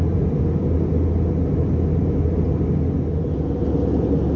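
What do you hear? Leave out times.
Steady cabin noise of an Airbus A321-231 in flight, heard at a window seat beside the wing: a loud, even rumble of its IAE V2500 engines and the airflow over the fuselage.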